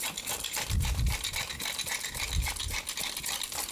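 Rapid, irregular crackling and clicking at a hot pan of mushroom sauce on the hob, with soft low thumps about a second in and again past halfway.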